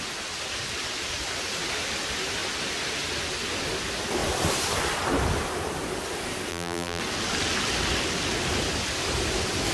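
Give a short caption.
Ocean surf washing in over a pebble beach, a continuous rush of breaking water and foam that rises and falls with each wave.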